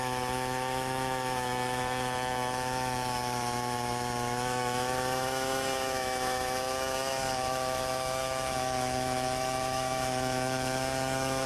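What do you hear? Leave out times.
Stihl 070 two-stroke chainsaw running steadily at full throttle as it rips a log lengthwise into boards in a freehand milling cut.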